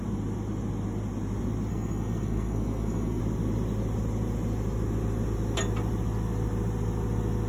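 Excavator's diesel engine running steadily while its bucket holds a hoisted engine on chains, with a light click about five and a half seconds in.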